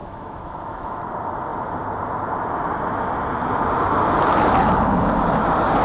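A car driving past close by, its tyre and engine noise building steadily, loudest about four and a half seconds in and easing off near the end.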